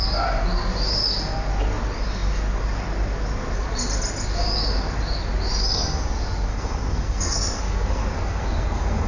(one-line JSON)
{"title": "a May evening", "description": "voices, a bicycle, swollows...", "latitude": "42.85", "longitude": "13.58", "altitude": "164", "timezone": "Europe/Berlin"}